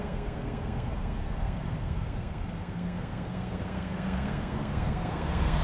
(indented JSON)
{
  "title": "Міст, Вінниця, Вінницька область, Україна - Alley12,7sound11soundunderthebridge",
  "date": "2020-06-27 12:24:00",
  "description": "Ukraine / Vinnytsia / project Alley 12,7 / sound #11 / sound under the bridge",
  "latitude": "49.23",
  "longitude": "28.47",
  "altitude": "231",
  "timezone": "Europe/Kiev"
}